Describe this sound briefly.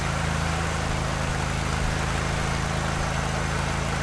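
A heavy construction-machine engine idling steadily with a low, even hum.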